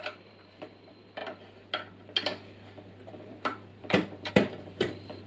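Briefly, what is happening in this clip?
Parkside PTBM 500 ES bench pillar drill running with a steady hum while its bit cuts into a 5 mm aluminium bar held in a vise.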